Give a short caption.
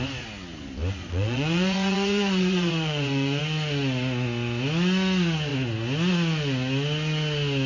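Husqvarna 572 XP two-stroke chainsaw with a long bar: a few quick throttle blips.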